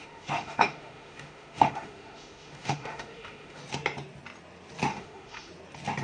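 Broad-bladed kitchen knife cutting cooked shrimp on a wooden cutting board: sharp knocks of the blade hitting the board, about one a second, some doubled.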